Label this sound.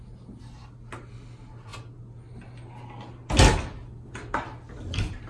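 door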